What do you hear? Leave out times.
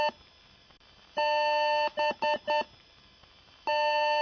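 Computer beep pattern.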